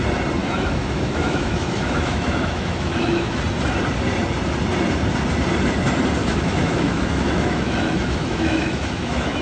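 Container freight train wagons rolling past close by: a loud, steady rumble and clatter of steel wheels on the rails.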